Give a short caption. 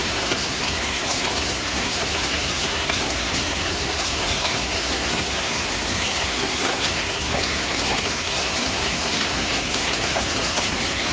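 Heavy rain falling steadily: an even, dense hiss of countless drops with no let-up.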